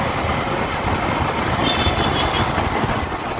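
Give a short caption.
Motorcycle riding noise heard from the rider's seat.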